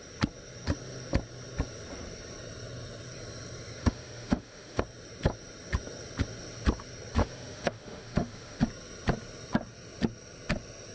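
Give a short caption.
Wooden pestle pounding palm nut fruits in a wooden mortar, crushing the fleshy fruits to loosen the pulp from the nuts.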